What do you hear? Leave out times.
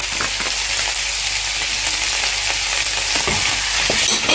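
Whole shrimp sizzling in butter in a nonstick frying pan, a steady hiss with small pops.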